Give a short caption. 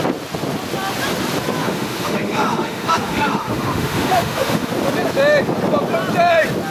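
Wind buffeting the microphone, a steady rumbling noise throughout.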